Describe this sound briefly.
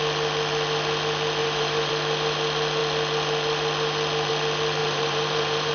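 Steady electrical hum with a high steady tone over faint hiss, unchanging throughout.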